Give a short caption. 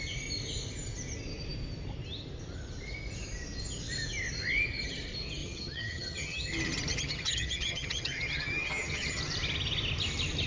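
A group of budgerigars chirping and warbling, many short calls overlapping.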